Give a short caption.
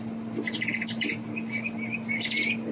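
Hummingbird chattering.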